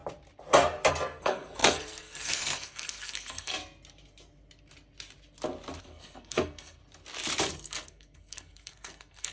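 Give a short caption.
Baking paper crinkling and rustling as it is pressed into a metal baking tray.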